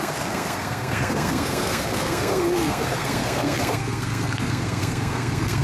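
Shallow mountain river rushing over stones, with splashing from wading through it. A low wind rumble on the microphone comes in about four seconds in.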